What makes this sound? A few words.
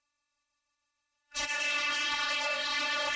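air horn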